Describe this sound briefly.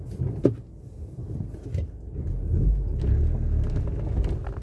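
Car or truck rolling slowly over rough ground, heard from inside the cab.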